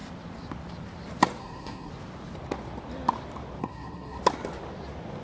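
Tennis ball struck by a racket during groundstroke practice: two sharp, loud pops about three seconds apart, with fainter ball bounces on the clay and hits in between.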